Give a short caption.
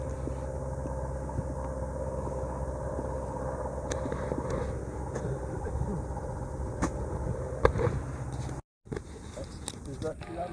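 A propeller airplane flying over, a steady engine drone with several held tones that slowly fades.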